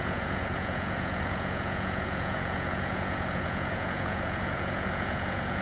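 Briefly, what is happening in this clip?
A tractor's diesel engine runs steadily, driving a paddy thresher, under the thresher's continuous whirring and rushing as straw is blown out.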